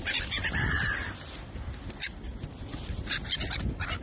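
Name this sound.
gull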